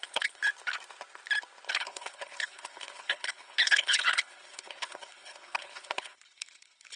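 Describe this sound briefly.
Nylon paracord strands rustling, clicking and squeaking as they are pulled through the fingers and snugged into an eight-strand round braid.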